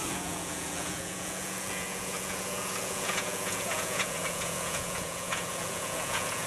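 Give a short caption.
Tractor engine working under load, pulling a heavy disc cultivator through stubble, with the rattle and scrape of the discs and tines in the soil.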